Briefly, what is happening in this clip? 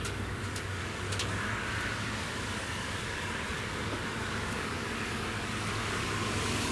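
Outdoor traffic ambience.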